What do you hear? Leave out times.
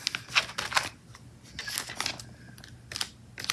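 Pages of a thick coil-bound collage book, magazine pictures glued onto paper, being turned: a few faint paper flips and rustles.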